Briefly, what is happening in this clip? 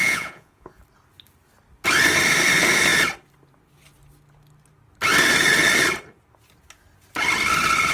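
Electric fufu blender's top-mounted motor run in pulses: ten separate bursts of motor whine, each rising quickly to speed and stopping sharply.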